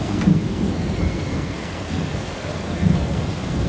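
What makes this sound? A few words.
thunderstorm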